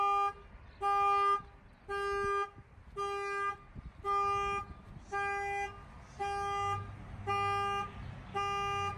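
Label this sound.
truck horn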